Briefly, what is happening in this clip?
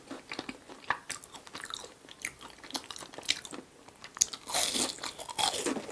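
Close-up eating sounds of deep-fried shrimp toast (menbosha): crisp crunches from the fried bread crust as it is bitten and chewed, with wet chewing in between.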